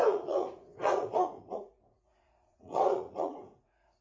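Dog barking: a quick run of loud barks, a short pause, then another couple of barks about two and a half seconds in.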